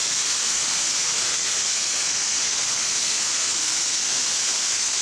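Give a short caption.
Steady, even hiss, brightest in the high range, with no distinct events or changes.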